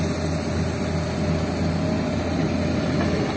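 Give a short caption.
Diesel engines of a Hitachi excavator and a dump truck running steadily.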